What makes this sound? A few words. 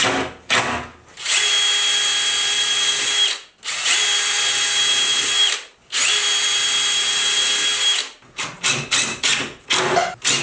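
cordless drill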